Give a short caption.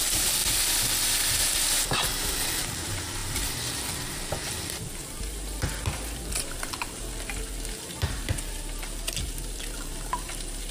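Food frying in oil and butter in a pan, sizzling steadily while a utensil stirs and taps against the pan.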